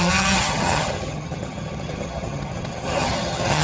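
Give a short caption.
Two-stroke chainsaw running at high revs, cutting into a palm trunk.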